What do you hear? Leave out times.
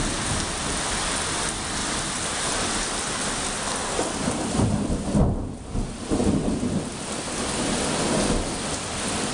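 Heavy rain falling steadily on pavement during a thunderstorm.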